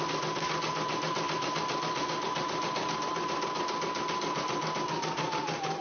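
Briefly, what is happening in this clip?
CNY computerized embroidery machine stitching at speed.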